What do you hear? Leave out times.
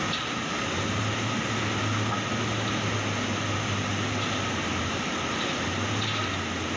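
Tractor-loader-backhoe's diesel engine and hydraulics working as it scoops oil palm fruit bunches.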